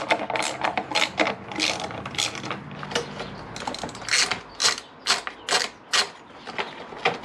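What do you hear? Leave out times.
Socket ratchet clicking in quick, uneven runs as its handle swings back and forth, undoing bolts under a motorcycle's rear undertray.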